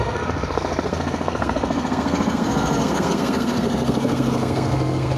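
Low-flying Robinson light helicopter passing close by, its main rotor beating a fast, even chop over the piston engine. It is loudest about two and a half to three and a half seconds in as it goes past, then a steady low engine hum carries on as it moves away.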